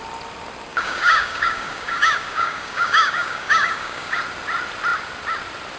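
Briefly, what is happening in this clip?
Wood duck calling.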